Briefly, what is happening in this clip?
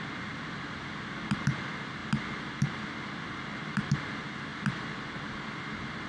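Computer mouse button clicking as diagram boxes are selected and dragged: about nine short, sharp clicks spaced irregularly, two of them in quick pairs, over a faint steady hiss.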